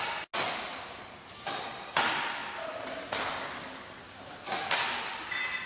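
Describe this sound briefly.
Badminton racket smashing shuttlecocks.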